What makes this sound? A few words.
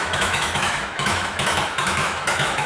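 motorcycle engine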